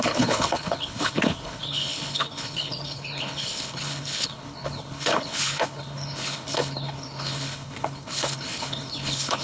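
Flexible plastic plumbing pipe being uncoiled, bent and worked into place: scattered clicks, knocks and rubbing, with a few bird chirps about one and a half seconds in and a low steady hum underneath for most of the time.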